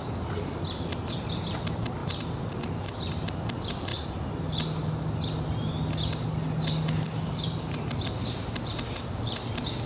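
Birds chirping in short repeated notes over outdoor ambience, with light clicks and rustling as a dog pushes its nose through tall grass. A faint low hum comes in for a few seconds midway.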